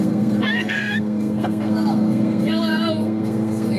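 Steady drone of a car's engine and road noise heard from inside the cabin while driving, with a woman's high-pitched excited voice and laughter about half a second in and again near three seconds.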